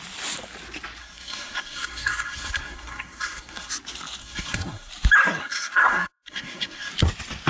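A dog panting and whining, with two loud short cries about halfway through and two sharp knocks near the end.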